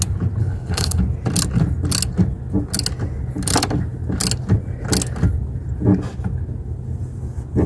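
Socket ratchet wrench clicking in short, uneven strokes, about one or two a second, as a terminal nut on a generator isolator solenoid is tightened down. A steady low hum runs underneath.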